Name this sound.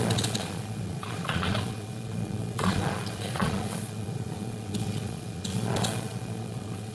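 computer keyboard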